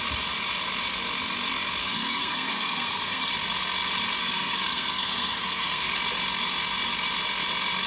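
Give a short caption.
Potter's wheel spinning at a steady speed, a constant mechanical whirring hum with a faint rattle.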